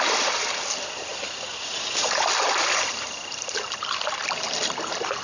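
Shallow river water trickling and splashing around a kayak, with two louder splashes, one just after the start and one about two and a half seconds in.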